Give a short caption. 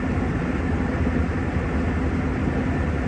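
Panasonic top-loading washing machine in its spin cycle, the tub spinning at a constant high speed: a steady hum with an unchanging tone over the motor and tub noise.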